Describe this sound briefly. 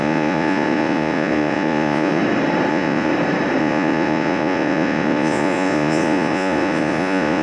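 Steady cabin noise of an Airbus A320neo climbing after takeoff: the drone of its Pratt & Whitney PW1100G geared turbofan and the rush of air, heard from inside the cabin over the wing. A thin, steady whine runs above the drone.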